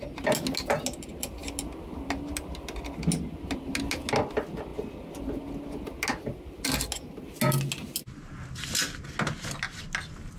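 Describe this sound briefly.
Irregular metallic clicks, taps and scrapes of two screwdrivers prying a wiring-harness connector loose, with a few sharper knocks among them.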